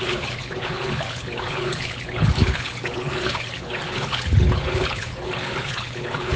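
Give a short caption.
Colormaq 15 kg top-load washing machine agitating a load of jeans: water and heavy denim slosh in a regular rhythm as the agitator swings back and forth, over a steady motor hum.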